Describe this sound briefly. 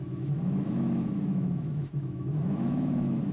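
Infiniti FX50S V8 with an iXsound active exhaust sound system playing its AMG sound profile through the exhaust speakers.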